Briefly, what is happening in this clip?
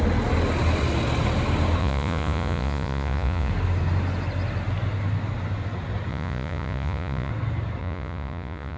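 A motor vehicle driving past.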